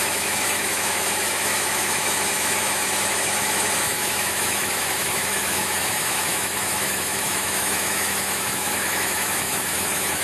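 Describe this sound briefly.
Horizontal band sawmill running: a steady, unbroken mechanical drone with a low hum underneath.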